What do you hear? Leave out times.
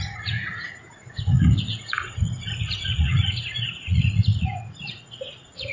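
Small birds chirping, many short overlapping chirps and tweets throughout, with intermittent low rumbles underneath.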